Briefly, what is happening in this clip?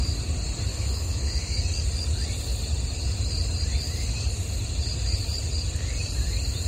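Steady chorus of insects, continuous and high-pitched, over a constant low rumble.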